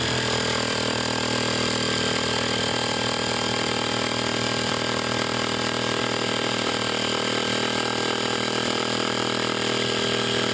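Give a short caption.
Hammer drill with a 2-inch core bit boring through face brick, its motor running steadily under load.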